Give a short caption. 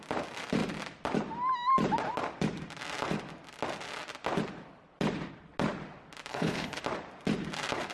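Aerial fireworks going off in quick succession: many sharp bangs, often several in a row, with crackling between them.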